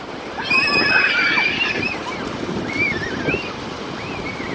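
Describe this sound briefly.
Wind on the microphone and sea surf making a rough, steady rush. Faint high voices call out a few times.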